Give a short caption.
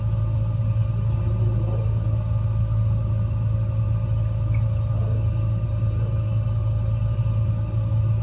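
Gas fireplace running: a steady low hum with fainter, higher steady tones above it.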